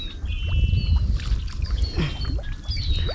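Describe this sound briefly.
Water splashing and trickling around a fishing canoe, with birds chirping throughout in many short, falling calls.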